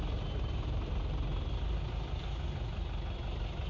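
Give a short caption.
Engine rumble and road noise heard from inside a vehicle driving in city traffic.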